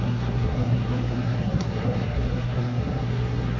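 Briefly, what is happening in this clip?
A steady low hum.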